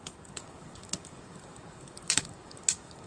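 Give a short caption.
Campfire of thin wooden sticks and slats crackling, with irregular sharp pops and snaps over a faint steady hiss of the flames.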